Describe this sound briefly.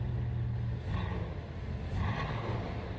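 Bugatti Veyron 16.4 Super Sport's 8.0-litre quad-turbocharged W16 engine starting.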